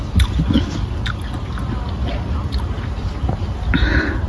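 Chewing and biting watermelon: soft mouth sounds with a few faint clicks, and a crisper bite into the slice near the end.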